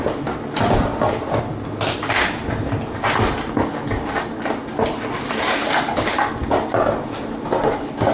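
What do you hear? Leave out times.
Sealed Topps Museum Collection trading-card box being slit open and its cellophane-wrapped packs pulled out and handled: irregular crinkling, rustling and tapping of plastic wrap and cardboard.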